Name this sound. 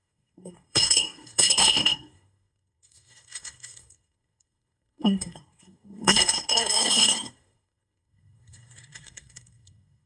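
rocks in jar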